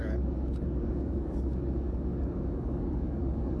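Steady low rumble of road and engine noise inside a moving car's cabin while cruising on an expressway.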